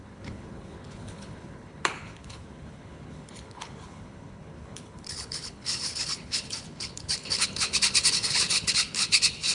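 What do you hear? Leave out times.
A metal spoon scraping matcha powder through a fine wire-mesh sieve.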